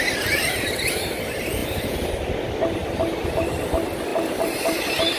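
Electric RC monster trucks running hard through loose sand, their motors whining and rising and falling in pitch over a steady rush of noise. About halfway, a regular pulsing tone comes in, about three beats a second.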